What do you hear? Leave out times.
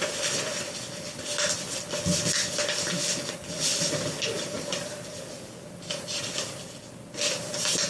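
A sheet of paper being folded and creased by hand on a wooden tabletop: irregular crisp rustles and crinkles, with sharper clicks as the folds are pressed down. A faint steady hum runs underneath.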